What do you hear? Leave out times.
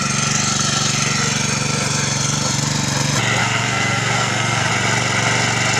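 Walk-behind mini tiller's small engine running steadily under load as its tines churn soil.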